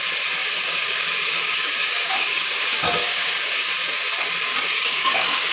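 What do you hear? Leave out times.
Chopped cauliflower, potato and carrot frying in hot oil with onions and spices in an open pressure cooker, with a steady sizzle.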